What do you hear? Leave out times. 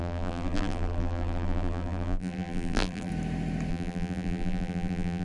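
Mahindra 1626 compact tractor's three-cylinder diesel engine running steadily while it powers the backhoe digging out stumps. Its tone changes abruptly a few times.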